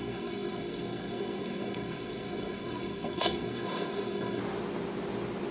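Steady low electrical hum of a small room, like a fan or appliance, with one sharp click about halfway through and a fainter tick a little before it.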